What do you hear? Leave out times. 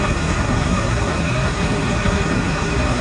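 Helicopter in steady flight, heard from aboard: continuous engine and rotor noise with a steady high whine over it.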